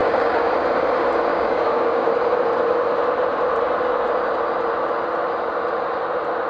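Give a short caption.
InterCity 225 train, a Class 91 electric locomotive with Mk4 coaches, passing at speed.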